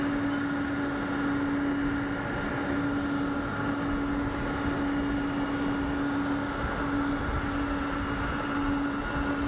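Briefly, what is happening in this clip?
USAF VC-32A (Boeing 757) jet running on the stand: a loud, steady hum with a high whine above it, unchanging throughout.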